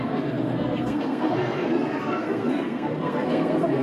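Crowd chatter: many people talking at once in a steady, dense hubbub of overlapping voices.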